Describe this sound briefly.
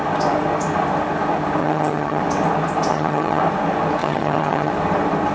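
Zanussi Super Jetsystem front-loading washing machine tumbling laundry during a rinse: a steady motor hum with water sloshing in the drum and occasional short high ticks.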